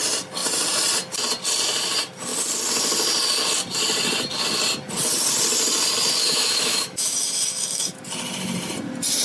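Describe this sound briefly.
Wood spinning on a lathe being worked with a turning tool: a steady rasping scrape that breaks off and starts again abruptly many times.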